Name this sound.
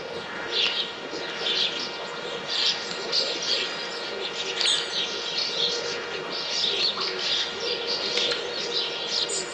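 birds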